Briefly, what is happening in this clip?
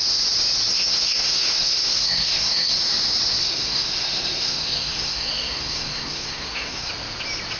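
Steady high-pitched insect chorus, two continuous buzzing bands, with a few short bird chirps scattered through it.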